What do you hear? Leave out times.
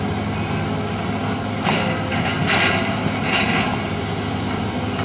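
Hydraulic excavator's diesel engine running steadily while it tears down a brick building, with scattered sharp knocks and cracks of breaking masonry.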